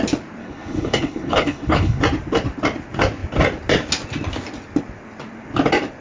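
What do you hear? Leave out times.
Dressmaking shears cutting through folded black fabric along a paper pattern.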